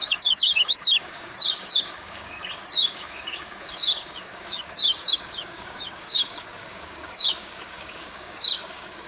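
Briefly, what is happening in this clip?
White-eye (kecial kuning) calling.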